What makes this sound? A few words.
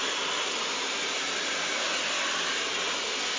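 hair dryer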